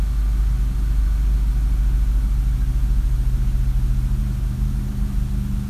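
A steady low mechanical hum, like a motor or appliance running, with a faint steady tone in it that stops near the end.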